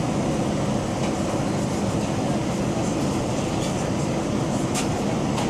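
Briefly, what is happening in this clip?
Steady cabin noise inside a Boeing 787-9 airliner on its approach: the rush of air past the fuselage and the drone of the turbofan engines, with a few light ticks from the cabin.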